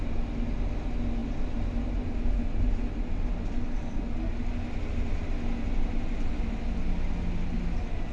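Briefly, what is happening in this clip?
Scania K320UB bus's diesel engine and drivetrain running under way, heard from inside the passenger cabin: a deep steady rumble with an engine note that shifts in pitch as the bus changes speed.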